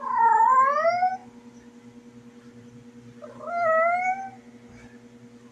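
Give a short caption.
Female cat in heat calling: two long, drawn-out yowls.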